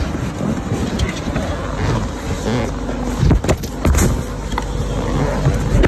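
Muffled handling noise from a covered phone microphone: a steady low rumble with rubbing, broken by sharp knocks, a cluster about three and a half seconds in and another shortly before the end.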